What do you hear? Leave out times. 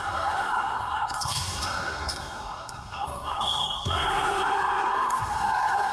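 A basketball dribbled on a hardwood gym floor, with players' voices calling out on the court.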